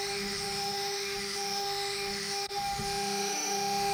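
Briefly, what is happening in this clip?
High-speed CNC spindle turning a 4 mm two-flute ball end mill at 24,000 rpm, taking a light parallel finishing pass in an aluminium block: a steady high-pitched whine.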